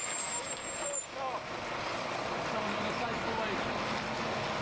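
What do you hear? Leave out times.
Heavy-haulage MAN lorry pulling a low-loader with a locomotive aboard, its diesel engine running as it drives slowly up and past.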